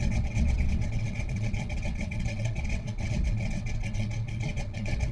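Car engine running steadily, a low even rumble made of fast pulses, with no revving.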